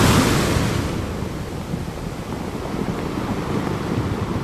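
Sea waves washing in: a rush of surf that swells at the start and slowly ebbs away, with some wind.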